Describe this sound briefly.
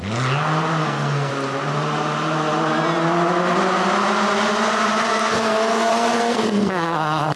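Rally car engines revving hard, rising and falling with each gear change and lift as several cars pass in turn on a gravel stage. The sound switches abruptly from one car to the next several times.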